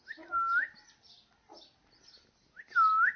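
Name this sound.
parakeet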